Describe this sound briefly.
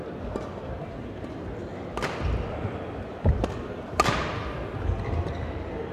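Badminton rackets striking a shuttlecock in a rally.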